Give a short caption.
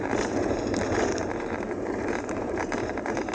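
Wheels rolling over a rough dirt-and-gravel road: a steady rumble with many small crunches and clicks.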